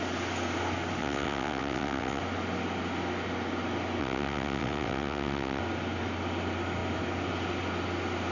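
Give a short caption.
Steam locomotive C61 20 and its coaches standing at a platform.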